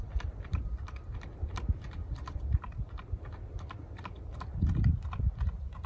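A ridden horse's hoofbeats in a steady four-beat gait, light sharp clicks about four a second, over a low rumble.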